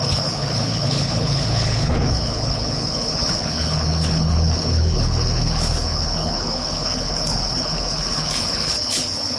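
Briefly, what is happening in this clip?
A large kitchen knife chopping vegetables on a wooden chopping board.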